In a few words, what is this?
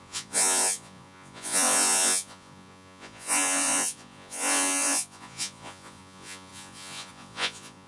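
drill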